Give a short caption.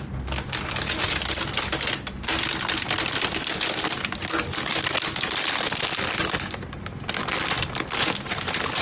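Motherboard packaging being handled: a cardboard box and its insert are shifted and pulled apart, with scattered clicks and rustling.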